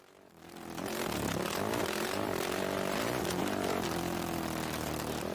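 Sport quad (ATV) engine running and revving as the quad rides a dirt track, its pitch rising and falling with the throttle. It fades in about half a second in and eases off a little near the end.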